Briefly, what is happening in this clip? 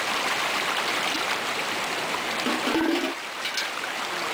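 Rainbow trout splashing and thrashing at the water's surface in a feeding frenzy, a continuous rushing splash.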